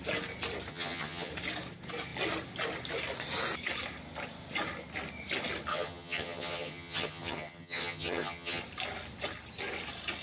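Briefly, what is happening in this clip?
Milk squirting from a cow's teats into a plastic bucket as she is milked by hand, in a steady rhythm of short hissing strokes.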